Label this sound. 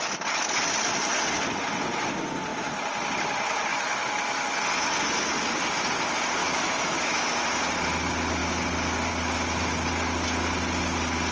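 diesel engine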